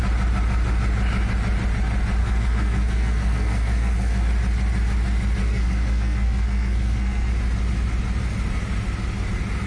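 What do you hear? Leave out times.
Taiwan Railway diesel-electric locomotive R156 working under power as it pulls a freight train away from the station, its engine loud and steady, with the wagons rolling by on the rails.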